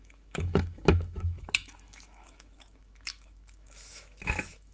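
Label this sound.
chewing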